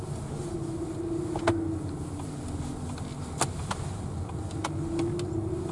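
Inside a car cabin while the car drives slowly: a steady low engine and road rumble with a faint tone that drifts up and down, and three sharp clicks spread through it.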